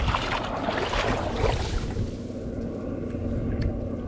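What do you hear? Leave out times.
Handling noise and small water splashes as a smallmouth bass is lowered into shallow river water and let go, over a steady low engine-like hum.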